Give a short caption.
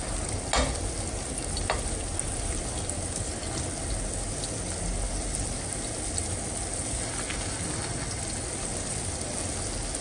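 Green-bean and egg fritters frying in shallow oil in a pan: a steady sizzle.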